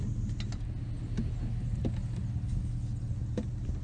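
An engine running steadily with a low, even hum, with a few light clicks over it.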